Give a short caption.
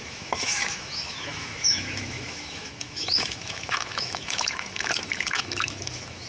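Irregular sharp knocks and clicks of a cleaver on a wooden chopping board as banana flower is cut and the pieces are handled. Birds chirp faintly in the background.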